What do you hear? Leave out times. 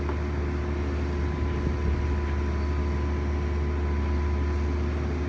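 Large diesel engine of a telescopic mobile crane running steadily: a continuous low drone with a steady hum.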